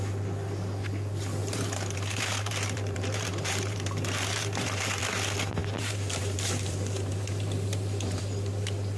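Cardboard doors of a Maltesers Merryteaser chocolate advent calendar being pried open and the foil behind them crinkling: irregular crackles and rustles, loudest about halfway through. A steady low hum runs underneath.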